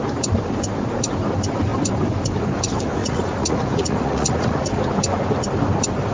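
Car turn-signal indicator ticking steadily, about two and a half clicks a second, faint over a low hum of road noise in the cabin.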